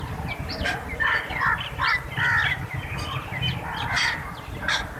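Birds calling: a series of short, repeated calls, faint over a low steady rumble.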